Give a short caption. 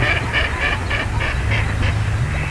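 Ducks quacking in quick chattering strings.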